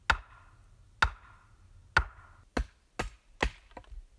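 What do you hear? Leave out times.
Wood being chopped with an axe.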